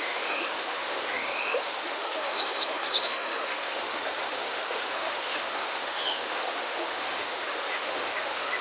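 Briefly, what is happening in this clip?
Steady hiss of background noise.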